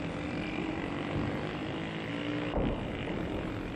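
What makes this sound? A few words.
engine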